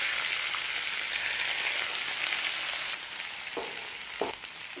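Scalding hot oil sizzling as it is poured onto chili flakes, minced garlic, sesame seeds and soy sauce in a stainless steel bowl. A loud hiss that eases about three seconds in, with a few pops near the end.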